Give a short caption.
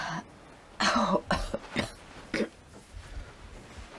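A person coughing.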